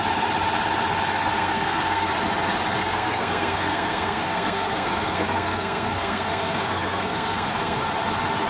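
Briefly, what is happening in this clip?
CNC wood turning and sanding lathe running: a steady machine hum while a spinning sanding wheel works a turned wooden spindle.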